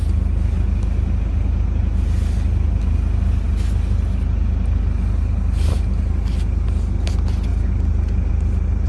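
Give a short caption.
A car engine idling, heard from inside the cabin as a steady low rumble.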